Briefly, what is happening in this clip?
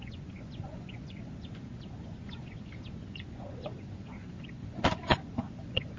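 Birds chirping.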